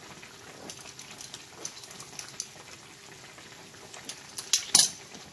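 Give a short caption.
Pan of courgette and onion simmering on the hob: faint steady bubbling with scattered small pops.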